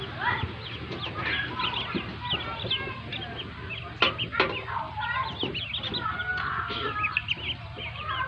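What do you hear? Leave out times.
A brood of newly hatched ducklings peeping: many short, high calls overlapping without a break, with a few louder calls standing out now and then.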